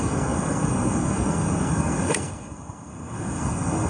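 A golf iron strikes a ball off the turf in a full swing: one sharp click a little over two seconds in, over a steady low background rumble.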